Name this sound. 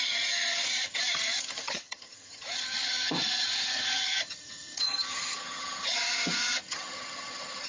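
knocks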